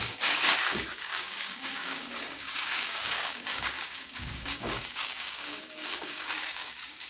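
Plastic bag crinkling and rustling as it is handled, in irregular crackles.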